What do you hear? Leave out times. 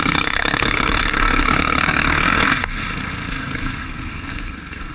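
Racing quad bike's engine running hard under load, heard from a camera mounted on the quad, with frequent sharp knocks and rattles as it crosses the rough track.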